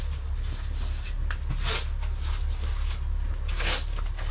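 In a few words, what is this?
footsteps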